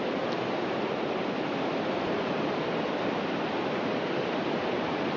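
Whitewater rapids of the Chattooga River rushing: a steady, even wash of churning water close by.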